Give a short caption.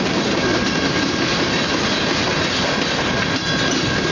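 Empty open-top rock hopper cars of a freight train rolling past steadily, their wheels clattering over the rails. A thin, steady, high tone runs over it.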